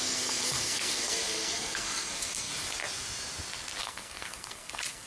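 Footsteps across a concrete and gravel yard: light scuffs and clicks about every half second over a faint steady hiss.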